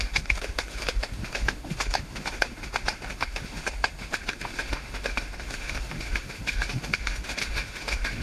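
Pony's hooves striking a wet, muddy track in a steady rhythm, heard from the rider's helmet.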